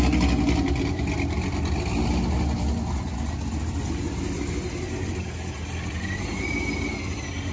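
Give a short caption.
The built, ProCharger-supercharged 2002 Corvette Z06's V8 idling after a cold start through its quad exhaust, with a choppy, pulsing beat.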